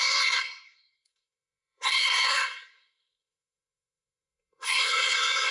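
Macaw squawking: loud, harsh calls, each under a second, spaced a couple of seconds apart, the last one the longest.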